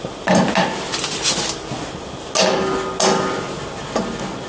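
Slabs of cold butter dropped into an empty stainless steel saucepan, each landing with a sharp knock on the metal; several knocks, unevenly spaced.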